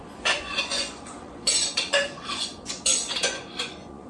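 A table knife scraping and clinking against the inside of a jelly jar, several short strokes as jelly is scooped out to spread on a cake.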